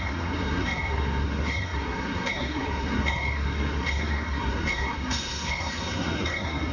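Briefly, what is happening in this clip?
Amtrak GE P42DC diesel locomotives pulling a passenger train slowly into a station: a deep, steady engine rumble.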